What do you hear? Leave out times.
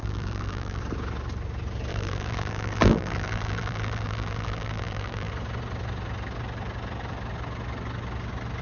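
1992 Nissan Caravan's TD27 2.7-litre four-cylinder diesel idling steadily.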